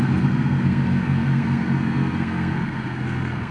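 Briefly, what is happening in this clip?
Motorcycle engine running at low, fairly steady revs while riding, heard through a mic inside the rider's helmet.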